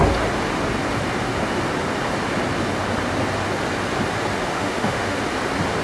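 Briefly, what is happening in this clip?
Steady rushing noise.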